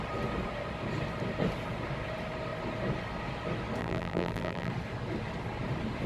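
ЭТ2М electric multiple unit running along the line, a steady low rumble with a faint steady whine and occasional knocks from the wheels on the track.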